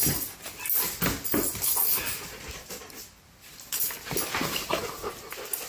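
A red Doberman and a husky play-wrestling on a tile floor: dog vocal noises and scuffling come in irregular bursts, with a lull of about a second a little past the middle.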